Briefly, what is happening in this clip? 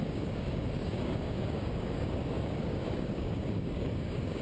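Steady noise of a Yamaha FZ1 inline-four motorcycle cruising at road speed, heard from a camera on the bike. A low, even rush of wind on the microphone mixed with engine and road noise, unchanging throughout.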